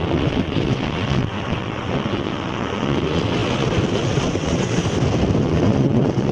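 Steady wind rushing over the camera microphone from a moving vehicle, with road and engine noise underneath.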